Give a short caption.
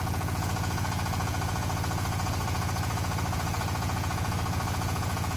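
Walking tractor's diesel engine running steadily with a knocking chug as it drives an orchard power sprayer during pesticide spraying.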